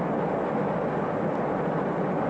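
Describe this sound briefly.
B-52 bomber's jet engines in flight, a steady rushing drone with no change in pitch or level.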